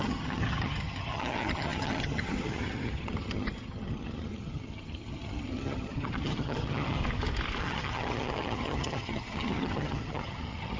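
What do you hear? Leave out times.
Mountain bike riding down a dirt trail: rumbling wind on the action camera's microphone and tyres on dirt and gravel, with frequent clicks and knocks as the bike goes over rough ground.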